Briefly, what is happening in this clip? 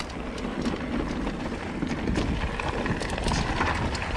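Mountain bike riding fast down a rough trail: tyres rolling over gravel and rock with many small rattles and knocks from the bike, over a low rumble.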